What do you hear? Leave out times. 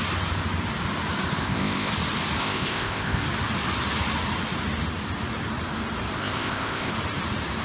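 Freight train of tank cars rolling past.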